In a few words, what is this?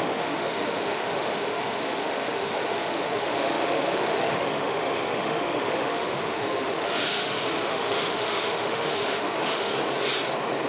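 airbrush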